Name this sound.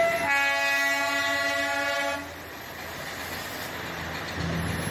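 diesel locomotive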